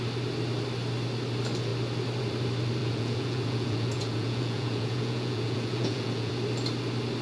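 Room tone: a steady low hum with a faint hiss, and a few faint clicks.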